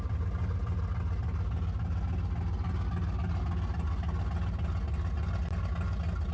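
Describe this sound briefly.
5th-generation Chevrolet Camaro engine idling steadily close by, a deep, even rumble with no revving.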